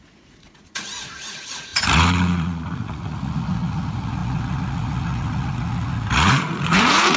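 A 2006 Pontiac GTO's 6.0-litre LS2 V8, breathing through long-tube headers, cats and an H-pipe, is started about one and a half seconds in, catching with a loud flare and settling to idle. Near the end it is revved several times, the pitch rising and falling with each blip.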